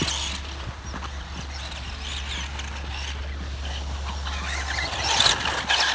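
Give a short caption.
Tamiya Super Storm Dragon electric RC off-road buggy, run on a Sport-Tuned brushed motor, driving over a dirt track. Its tyres scrabble through loose dirt along with drivetrain whir.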